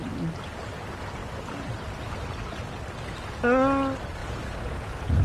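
A man's voice gives two short drawn-out exclamations a couple of seconds apart, the second falling in pitch, over a steady rushing background noise. A low rumble comes in near the end.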